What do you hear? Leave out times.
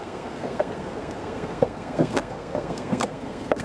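Shallow river running over rocks, a steady rushing noise, with a few short sharp knocks and splashes as a wooden deck standing on adjustable legs in the water is pressed and shifted.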